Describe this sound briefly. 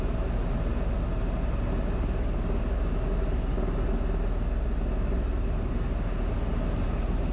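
Tour helicopter in level flight, heard from inside the cabin: the rotor and turbine engine give a loud, steady low drone with a constant whine over it, unchanging throughout.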